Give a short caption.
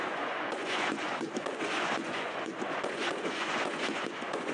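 A 24-shot consumer firework cake (Ragnarock E) firing. Shells burst in a rapid, irregular series of sharp bangs over a continuous dense crackling.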